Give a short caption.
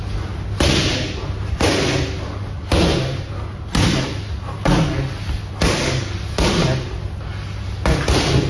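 Boxing gloves punching focus mitts.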